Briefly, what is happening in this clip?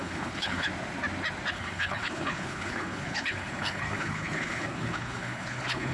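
A flock of pigeons and gulls crowding round thrown bread at a pond, giving short sharp calls with flapping wings.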